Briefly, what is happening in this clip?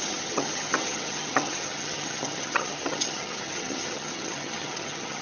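Sliced onion, carrot and green capsicum sizzling in hot oil in a nonstick pan, stirred with a spatula that clicks against the pan a few times.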